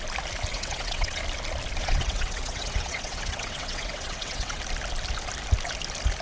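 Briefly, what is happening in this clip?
Steady rain, an even hiss of many drops with a few louder swells.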